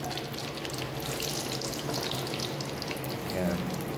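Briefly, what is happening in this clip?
Breaded chicken pieces deep-frying in hot oil in a wok: a steady sizzle with many fine crackles.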